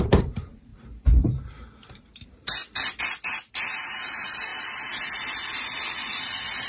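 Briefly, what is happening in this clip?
Aerosol cleaner sprayed onto a plastic trimmer cover in two long steady hisses.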